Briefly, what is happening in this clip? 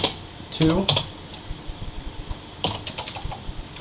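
Computer keyboard typing, keys struck in short irregular runs.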